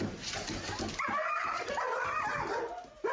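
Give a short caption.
Dogs from several short clips: first a small dog growling in three short bouts.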